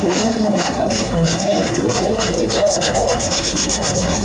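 A marker scratching on notebook paper in quick back-and-forth colouring strokes, several a second, faint.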